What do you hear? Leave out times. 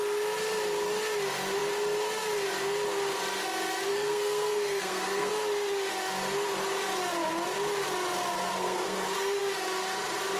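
Corded electric drill boring a large hole through plywood.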